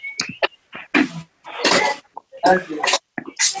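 Men laughing in short, scattered bursts over a video call, with brief gaps between them.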